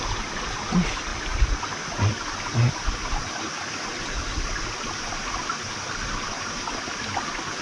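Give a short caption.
Small stream running steadily.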